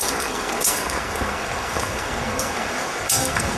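Climbing gear clinking faintly: a few short, sharp metallic clicks, the clearest just over half a second in and another near the end, over a steady low hiss.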